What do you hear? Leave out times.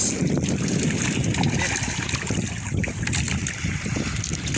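Steady wind buffeting the microphone on an open boat at sea, a loud low rumble.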